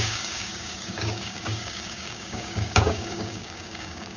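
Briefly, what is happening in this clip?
Tomato tempering sizzling in oil in a pan while it is stirred and mashed with a spoon.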